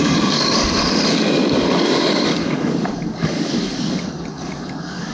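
Arrma Typhon 6S RC buggy with a Hobbywing Max 8 speed controller and 2250kv brushless motor driving off over a gravel road. It is loudest at the start and fades steadily as the buggy pulls away.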